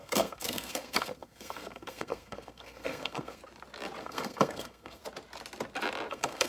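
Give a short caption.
Cardboard packaging of an advent calendar being handled as its first door is opened: irregular crinkling, tearing and tapping, with sharp clicks scattered throughout.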